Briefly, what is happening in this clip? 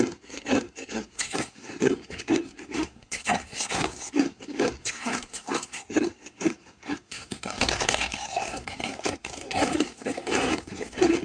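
A person biting and chewing a frosty, crystalline block of ice, a steady run of dense, gritty crunches with no pause.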